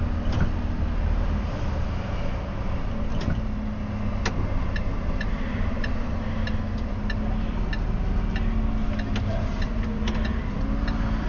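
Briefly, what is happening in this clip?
Dennis Eagle Elite refuse truck's diesel engine and cab noise heard from inside the cab while driving.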